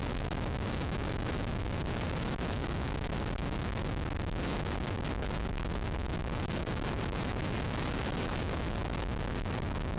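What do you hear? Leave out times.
Wind rushing loudly and steadily over the microphone on a moving motorcycle, mixed with the motorcycle's running engine.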